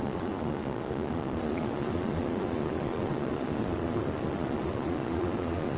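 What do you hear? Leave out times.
Steady in-flight cabin noise of a jet airliner: an even, unbroken rush of engine and airflow noise.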